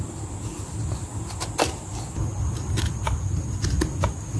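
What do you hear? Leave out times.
Duku chandong parang blade carving a wooden stick: about a dozen sharp, short cutting strokes at an irregular pace, over a steady low rumble.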